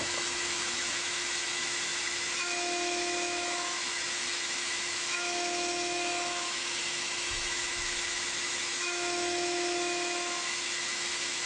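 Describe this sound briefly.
Power-skiving (Scudding) machine cutting the teeth of a steel sprocket: a steady machining hiss over a constant hum.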